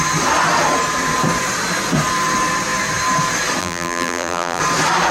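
Stick vacuum cleaner running, its whine swelling and fading as it is moved back and forth, with two light knocks about one and two seconds in.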